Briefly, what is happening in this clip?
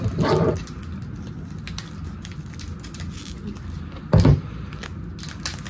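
Foil booster-pack wrapper crinkling as it is torn open and handled.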